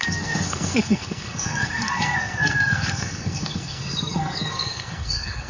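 A rooster crowing, one long drawn-out crow about one and a half seconds in, over a steady low rumble.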